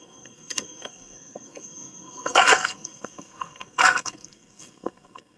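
Handling noise from clothing rubbing against the camera's microphone: a click a little under a second in, then two short rustles, the loudest about two and a half seconds in and another at about four seconds.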